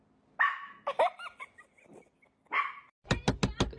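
A dog barking in short bursts, three times. Near the end comes a quick run of sharp knocks or taps, about six a second.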